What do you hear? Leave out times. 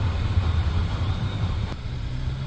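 Motorcycle engine pulling away and accelerating through the gears, its pitch climbing in repeated steps. It holds a loud, steady drone with rushing noise while cruising.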